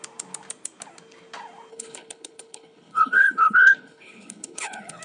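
French Bulldog puppies whining and squealing in high, whistle-like cries, loudest in a short run about three and a half seconds in, with fainter whimpers near the end. Throughout, rapid sharp clicks of claws and paws on the wire crate, over a faint steady hum.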